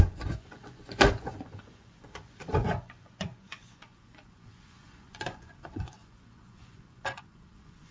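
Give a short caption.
A chef's knife slicing limes on a wooden cutting board: a steady run of cutting strokes, each landing with a dull thud on the board. Before that come scattered light clicks and knocks of a plastic slicer and its clear container being handled.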